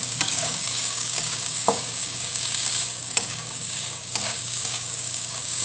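Bean sprouts, petai and chilies sizzling in oil in a wok while being stir-fried with a plastic slotted spatula, with a few knocks and scrapes of the spatula against the pan.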